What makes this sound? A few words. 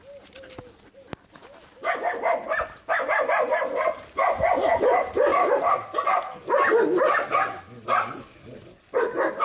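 dog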